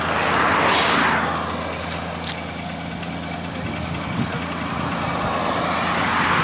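Two road vehicles passing at speed on a highway, one after another: a swell of tyre and engine noise that rises and falls, loudest about half a second in, then a second pass building to its loudest near the end.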